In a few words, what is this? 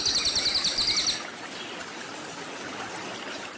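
songbird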